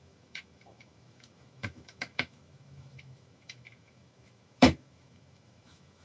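Scattered small clicks and taps of hardware being handled and fitted into a wooden electric guitar body, with one sharper knock about four and a half seconds in, over faint room tone.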